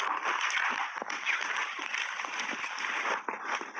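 Shaved ice being crunched in big bites, heard close up as a dense crackle of many small crunches. A spoon scoops the ice from a plastic tub.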